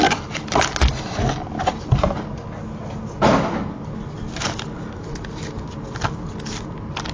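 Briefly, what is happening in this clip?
Crinkly wrappers of Bowman baseball card packs rustling and tearing as the packs are lifted out of a cardboard box and ripped open.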